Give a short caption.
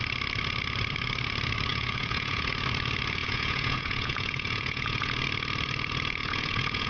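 Vintage motorcycle engine running steadily under way, picked up by the on-board camera together with a constant rush of wind noise.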